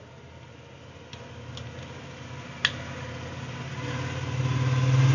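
A steady low engine hum that grows much louder from about four seconds in, peaks, then eases slightly near the end. A single sharp click comes about three seconds in.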